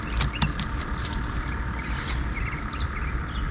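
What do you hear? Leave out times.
Birds chirping on and off over a steady low rumble.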